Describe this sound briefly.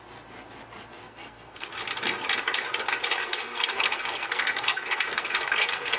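Bread machine kneading bread dough as butter is worked in.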